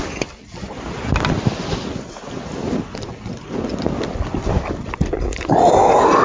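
Dry grass and dead leaves rustling and crackling as a hooked perch is hauled up the bank and handled on the ground. There is a sharp click about a second in and a louder burst of rustling near the end.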